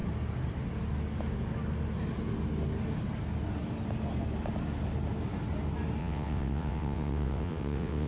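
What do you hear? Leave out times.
Steady low rumble and hum of funfair ride machinery, running without a break.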